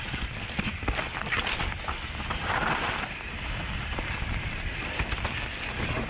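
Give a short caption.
Enduro mountain bike descending a dirt forest singletrack at speed: tyres crackling over dry leaves, roots and stones, the bike rattling, with steady wind rumble on the camera's microphone.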